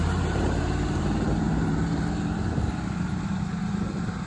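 Monster truck's engine running as the truck pulls away and drives off across a field, its steady hum growing fainter near the end as it moves away.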